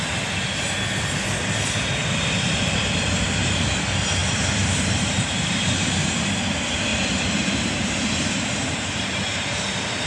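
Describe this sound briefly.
Intermodal freight train's container cars rolling past: a steady rumble and rush of steel wheels on the rails that holds an even level throughout.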